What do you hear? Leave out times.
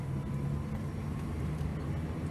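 Car running along a road heard from inside the cabin: a steady low engine and road hum.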